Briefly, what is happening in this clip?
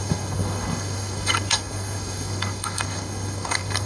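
Handling noise of a Dremel Stylus cordless rotary tool with its motor off: scattered small clicks and taps at its nose as an accessory is fitted.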